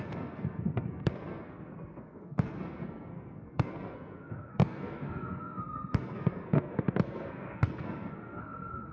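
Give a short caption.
Fireworks going off: a string of loud, irregular bangs from aerial shells and firecrackers, each echoing, over constant crackle.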